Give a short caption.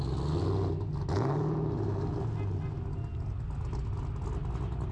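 A car engine revving.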